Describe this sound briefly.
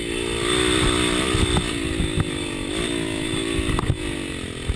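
Dirt bike engine heard from on board, its pitch rising and falling over and over as the rider works the throttle and shifts gears along a rough trail. Occasional sharp knocks and rattles are heard over the engine.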